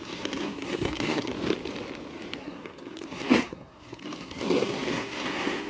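A plastic bag of composted cow manure crinkling and rustling as it is tipped and emptied, the manure pouring and sliding out, with one louder burst of rustling about halfway through.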